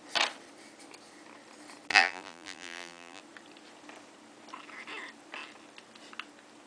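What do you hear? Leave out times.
Kitten eating.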